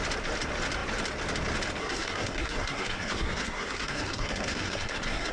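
Model T railcar under way on the rails: its four-cylinder engine running steadily beneath a dense, even rattle of the wheels and running gear on the track, with a loud hiss over the top.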